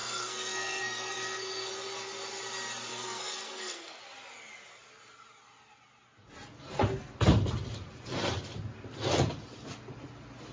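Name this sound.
circular saw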